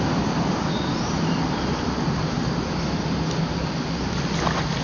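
Outdoor background noise with a steady low motor-like hum that sets in about a second in, and a few faint high chirps about half a second in.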